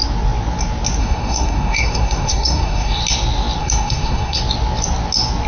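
Olive oil glugging out of a glass bottle as it is drizzled over a tray of food: faint, irregular small high clicks and ticks over a faint steady hum.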